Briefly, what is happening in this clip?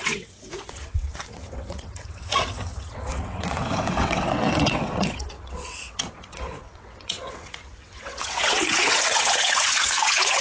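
Water splashing, sloshing and dripping as toy cars are dropped into it and moved through it, with scattered small clicks.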